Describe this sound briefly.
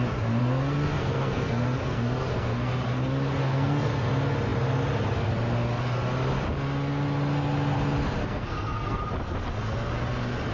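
STELS Viking 600 snowmobile engine running under way, its pitch rising and falling over and over as the throttle is opened and eased.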